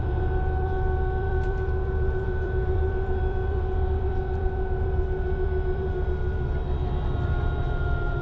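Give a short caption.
Interior of a 2011 New Flyer D60LFR articulated diesel bus cruising at speed: a steady low rumble from the engine and road.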